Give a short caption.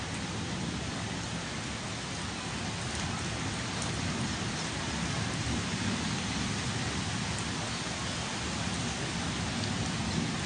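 Steady rain falling on garden foliage and the ground, an even hiss throughout.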